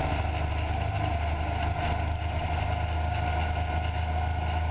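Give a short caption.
Twin Mercury 496 Mag big-block V8 inboard engines of a Formula 33SS powerboat running near wide open throttle, a steady deep drone.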